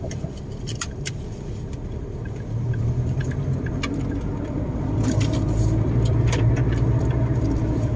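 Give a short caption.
Car driving on a dirt and gravel track, heard from inside the cabin.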